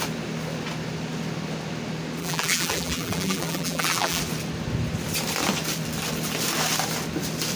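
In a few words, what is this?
plastic wrap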